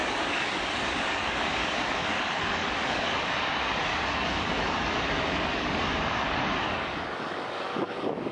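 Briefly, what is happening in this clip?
Airbus A330-300 with Rolls-Royce Trent 700 engines, a loud steady jet roar as it rolls down the runway under takeoff power.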